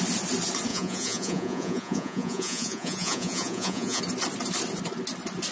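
Dry, thin baklava phyllo (yufka) sheets being torn by hand into small pieces: faint, irregular crackling and rustling.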